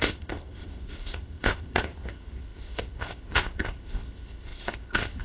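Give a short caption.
A deck of tarot cards being shuffled by hand.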